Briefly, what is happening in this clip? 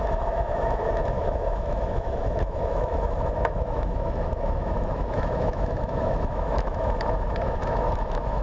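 Steady, loud wind noise on a handlebar-mounted camera during a road-bike descent.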